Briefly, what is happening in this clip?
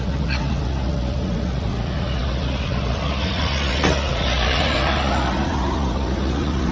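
A combine's engine running at a steady idle, a low even hum.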